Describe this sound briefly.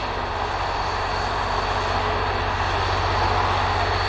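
Mainline diesel locomotive hauling a train of coaches.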